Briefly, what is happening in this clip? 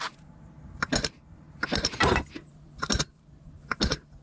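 Scattered metal clinks and knocks of parts and hand tools being handled.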